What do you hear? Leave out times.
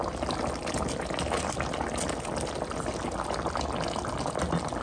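Tomato sauce with salted tilapia and African eggplants bubbling steadily in a stainless steel pot, with a few light clicks now and then.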